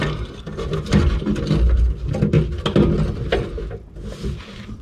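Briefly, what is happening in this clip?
Hand-work noises as a small component is fitted and screwed into a furnace cabinet: tool and metal parts clicking, knocking and scraping.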